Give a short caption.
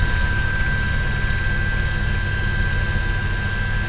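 Aérospatiale Alouette II helicopter heard from inside its open cabin in flight: a steady high turbine whine over the fast, even chop of the main rotor, all loud and constant.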